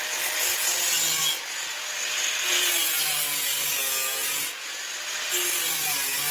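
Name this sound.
angle grinder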